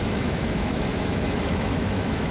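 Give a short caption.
Rough sea: waves breaking and washing over rocks along the shore, a steady rush of surf.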